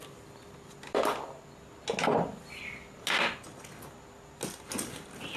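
Multimeter test probes and leads knocking and clattering on a wooden workbench as they are lifted off a battery and set down: a handful of sharp knocks, the three loudest about a second apart, then two lighter ones.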